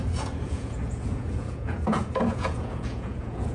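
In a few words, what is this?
knock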